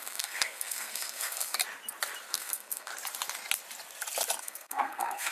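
Washed rice being scraped by hand out of a steel bowl into an aluminium pot of hot water, with an irregular patter of small clicks.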